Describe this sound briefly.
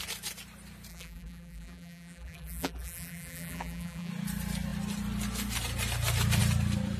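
A steel ladle stirring chicken pieces and masala powder in a metal pan over a wood fire, with irregular clicks and scrapes.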